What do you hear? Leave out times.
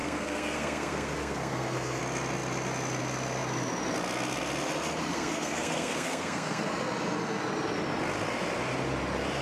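Copper-concentrate filtration plant machinery running, with the conveyor loading filter cake into a railway wagon: a loud, steady industrial drone with a low hum.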